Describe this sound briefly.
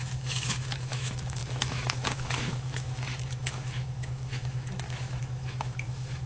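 Crunchy corn-and-potato fry snacks being chewed with the mouth closed.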